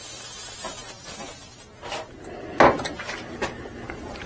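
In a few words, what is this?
spray can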